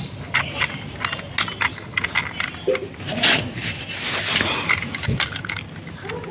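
Plastic toy train coaches being set on a plastic track and coupled by hand: scattered small clicks and taps, with one sharper click about one and a half seconds in and a brief rustle of handling around the middle.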